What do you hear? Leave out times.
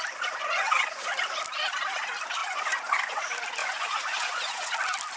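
Birch-bark torch burning, the bark in a split stick crackling and popping with dense, irregular small snaps.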